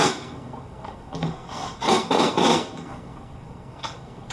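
Sharp knocks and clunks of metal parts of a manual transmission being worked on a wooden workbench: two hits at the start, three quick ones about two seconds in, then a couple of lighter clicks near the end.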